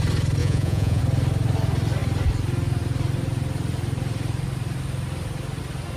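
A motor vehicle engine running with a low, fast-pulsing rumble, fading steadily as it moves away. A brief low thump about two and a half seconds in.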